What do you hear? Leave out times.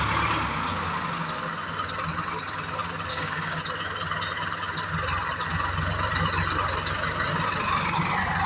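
New Holland 6640 tractor engine running while ploughing.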